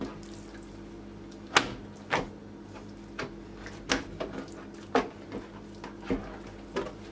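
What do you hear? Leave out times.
Oiled hands pressing and stretching very soft, rested boyoz dough on a wooden board: scattered short wet slaps and squelches.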